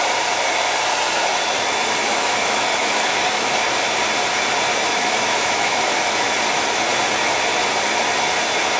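ghd Air Professional hair dryer running steadily at its first fan speed: an even rush of blown air from the blower motor, with a faint steady high whine.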